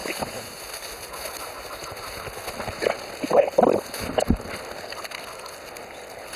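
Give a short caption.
Outdoor ambience.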